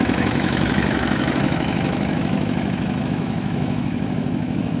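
Engine of a small open-bed utility truck chugging steadily as it drives past and away, slowly fading.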